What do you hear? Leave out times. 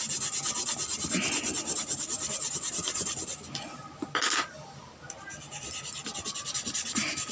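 6B graphite pencil shading hard on paper.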